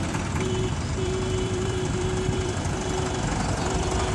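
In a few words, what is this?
tractor engine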